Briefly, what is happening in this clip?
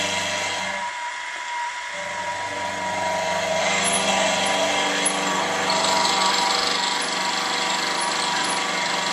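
Milling machine running with its cutter machining the slide-bar face of a small brass bracket, a steady motor hum with cutting noise.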